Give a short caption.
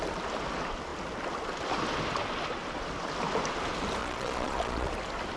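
Water washing and lapping steadily, with wind.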